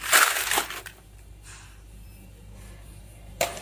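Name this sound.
ice cubes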